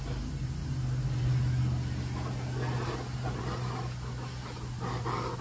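A handheld propane torch flame runs with a hissing rush as it is played over plastic. Under it is a steady low hum with rumble, loudest about one and a half seconds in.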